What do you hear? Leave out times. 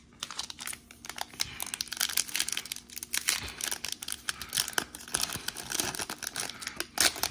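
Foil wrapper of a Donruss basketball card pack crinkling and tearing as it is handled and ripped open by hand: a dense run of crackles.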